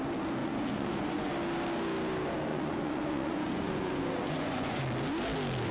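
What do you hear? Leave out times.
Vintage Camaro and Mustang race cars driving past one after another, their engines running loud throughout.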